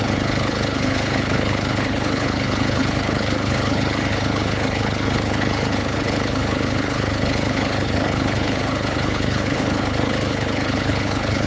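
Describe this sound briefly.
Small engine driving a charcoal briquette extruder, running steadily.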